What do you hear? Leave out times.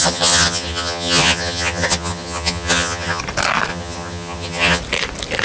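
A poodle crunching and chewing a dried small fish (unsalted dipori treat): irregular crisp crunches in clusters with short pauses between bites.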